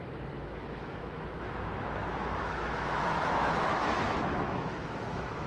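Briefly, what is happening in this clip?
Diesel freight locomotives idling with a steady low rumble and hum.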